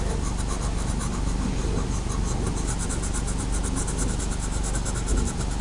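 Yellow coloured pencil shading on paper: rapid, even back-and-forth scratching strokes as an area of a drawing is coloured in.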